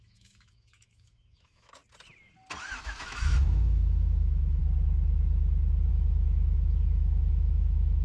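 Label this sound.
truck engine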